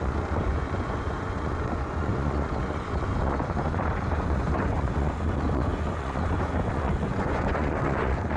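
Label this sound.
vehicle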